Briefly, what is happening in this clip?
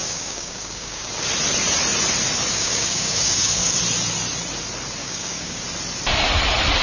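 Floodwater rushing in an overflowing stream: a loud, steady roar of water that swells and eases.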